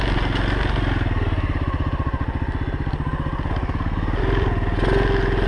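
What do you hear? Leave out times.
125cc single-cylinder pit bike engine revving up and down as the bike is ridden, the pitch rising and falling with the throttle, over a steady rumble of wind on the onboard microphone.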